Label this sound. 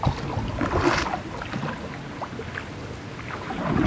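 canoe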